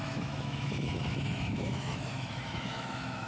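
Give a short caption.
A small engine running with a steady hum.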